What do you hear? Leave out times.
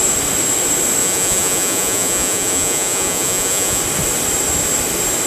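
A parked Boeing 737 airliner's auxiliary power unit running: a steady jet rush with a constant high-pitched whistle.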